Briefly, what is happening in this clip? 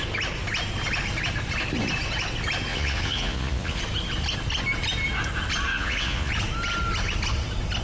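Several birds chirping and calling over one another: many short high whistles and chirps, repeated throughout, with a few lower gliding calls.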